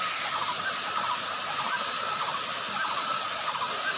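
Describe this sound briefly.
A multi-tiered waterfall spilling over rock ledges into a pool: a steady rush of falling water.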